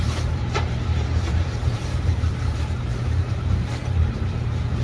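Cardboard box and styrofoam packaging being handled, with a sharp knock about a second in, over a steady low machine hum.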